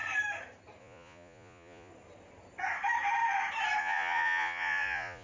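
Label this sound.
rooster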